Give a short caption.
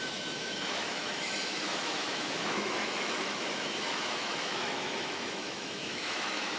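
Steady loud machinery noise in a workshop hall, with occasional metal clinks.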